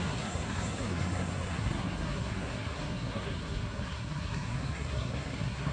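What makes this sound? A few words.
outdoor ambience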